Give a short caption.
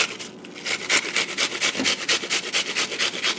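Onion being grated on a flat metal hand grater.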